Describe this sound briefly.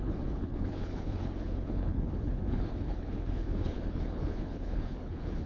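Yamaha Fazer 600's inline-four engine running steadily under the ride, with wind buffeting the helmet-mounted microphone.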